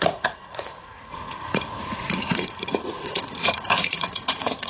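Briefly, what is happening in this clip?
Hard plastic parts of a Hot Wheels car wash playset clicking, snapping and rattling as they are handled, in irregular clusters of sharp clicks with short pauses between.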